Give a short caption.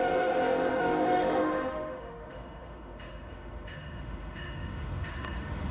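Norfolk Southern GE ES44AC diesel locomotive horn sounding for a grade crossing.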